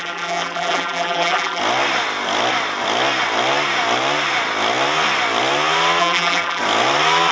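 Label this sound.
small engine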